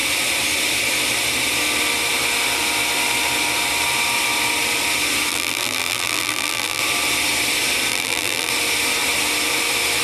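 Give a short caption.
Cabinet table saw running at full speed with a steady whine while a flat workpiece is pushed along the fence through the blade.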